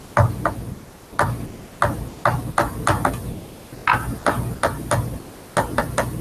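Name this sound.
stylus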